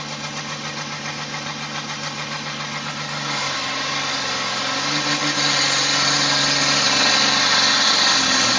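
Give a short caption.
Pro Farm pulling tractor's turbocharged diesel engine running flat out under load as it drags the weight-transfer sled.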